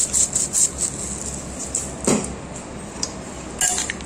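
Ground black pepper being shaken from a shaker bottle over chicken in a glass bowl: a rhythmic, high-pitched rattling shake about five times a second that dies away after about a second. Then a single knock about two seconds in, and near the end a short clink of a metal spoon against the glass bowl.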